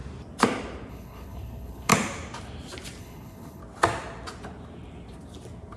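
Three sharp clacks, one to two seconds apart, each with a short ringing tail, as blue one-handed bar clamps are set and tightened around a wooden drawer box on the workbench.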